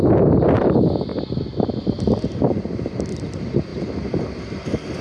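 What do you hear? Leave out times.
Electric light-rail tram passing close by, with its wheels running on the rails and a steady high electric whine that slowly fades.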